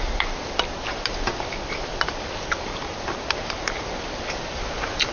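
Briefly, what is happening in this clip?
Close-up chewing and biting of a stir-fried spicy pork and fresh vegetable leaf wrap: many wet mouth clicks, with a few louder crunches of the leaves.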